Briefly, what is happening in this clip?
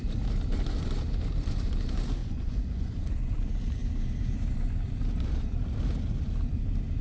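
Steady low rumble of a car driving at highway speed, tyre and road noise mixed with wind noise, heard from inside the car.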